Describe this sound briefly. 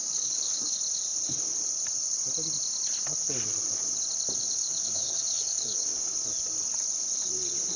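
Chorus of crickets and other insects.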